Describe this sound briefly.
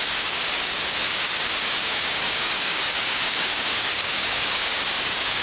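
Steady, unbroken hiss of static-like white noise, brightest in the high end, holding one level throughout.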